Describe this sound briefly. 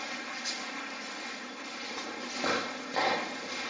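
Steady hum and hiss of a handheld camera's running sound, with a few sharp knocks.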